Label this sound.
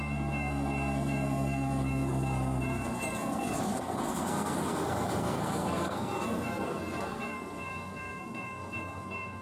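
crossing bell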